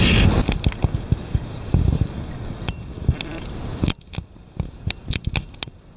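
Handling noise from a handheld camera: a sharp bump at the start, then faint scattered clicks and crackles, falling to near silence with a few isolated ticks over the last two seconds.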